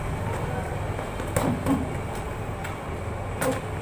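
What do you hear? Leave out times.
Boxing sparring: scattered sharp smacks of gloved punches.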